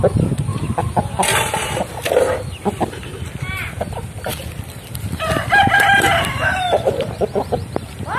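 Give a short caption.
Parrot-beak Aseel roosters clucking in short calls.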